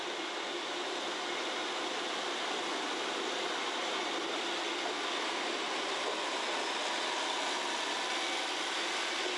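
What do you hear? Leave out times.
Five-car KiHa 40-series diesel railcar train (KiHa 40 and KiHa 47 cars) running past close by, a loud steady noise of the cars and their wheels on the rails.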